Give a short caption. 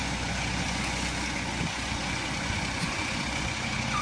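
Roll-off truck's diesel engine running steadily.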